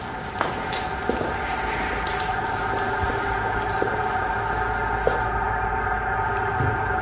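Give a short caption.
A steady drone of several held tones that slowly grows a little louder, with a few faint soft knocks scattered through it.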